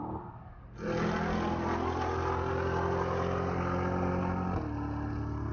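Cadillac CT5-V Blackwing's supercharged 6.2-litre V8 running hard on track. The sound jumps up loud about half a second in, holds a steady pitch, and drops to a lower note near the end.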